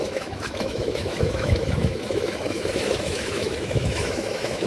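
Cow urine being poured over a person's head and body, trickling and splashing as he bathes in it.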